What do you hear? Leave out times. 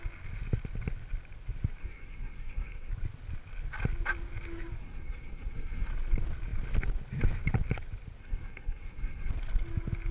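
Mountain bike descending a rough, rocky dirt trail: the bike rattles and knocks over stones, with a steady low rumble of wind on the camera's microphone.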